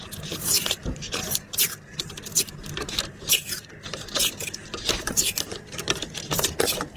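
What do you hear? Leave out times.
Black cloth wiring-harness tape being pulled off its roll and wound around a car's wiring loom: irregular crackling, tearing and scraping as the tape unrolls and the cable bundle is handled.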